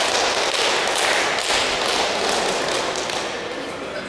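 Footsteps on the hall floor, a run of sharp taps about two a second that grows fainter, echoing in a large sports hall over a low hubbub.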